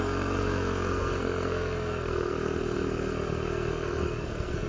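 Motorcycle engine running steadily while cruising along a road, its note dropping slightly about two seconds in.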